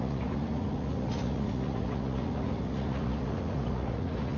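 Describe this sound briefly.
Amphibious excavator's diesel engine running steadily, with a higher tone that comes and goes and scattered knocks and clanks as it works.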